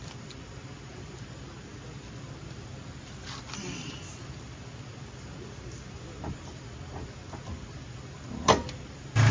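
A quiet low hum with a few light knocks, then a sudden jump to the K24-swapped Acura Integra's four-cylinder engine idling steadily and loudly. The engine is running to bleed air from the cooling system after a new thermostat was fitted.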